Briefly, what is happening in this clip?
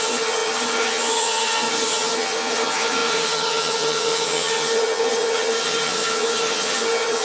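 PhlatPrinter MKII CNC machine cutting foam sheet. The spindle motor runs with a steady whine.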